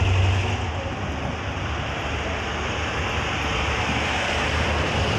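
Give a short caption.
Street traffic noise: cars passing by, the sound swelling and fading several times over a steady low hum.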